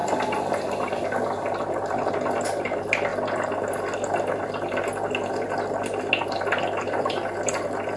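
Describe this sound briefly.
Aquarium water bubbling and trickling steadily, with a low steady hum beneath and a few faint clicks.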